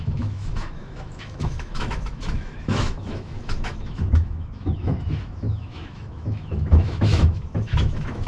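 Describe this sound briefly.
Repeated irregular knocks, bumps and scrapes of a heavy wooden dresser being shifted across the wooden floor of a box truck's cargo area and onto a hand truck, over a low rumble.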